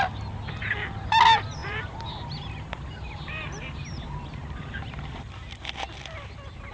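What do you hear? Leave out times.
A flock of large birds flying over, calling.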